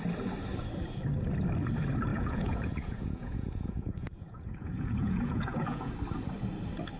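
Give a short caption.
A diver breathing underwater through diving breathing gear.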